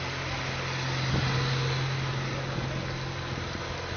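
Suzuki Samurai 4x4's engine idling steadily, with a brief knock about one and a half seconds in.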